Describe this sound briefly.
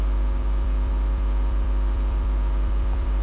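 Steady electrical mains hum and buzz in the recording chain, with a stack of evenly spaced steady tones above a strong low drone.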